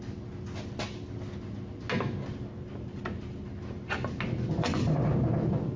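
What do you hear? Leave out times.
Metal clinks and taps of drum-brake hardware (hold-down pin, cup and spring) and pliers being handled at the brake backing plate, about six in all.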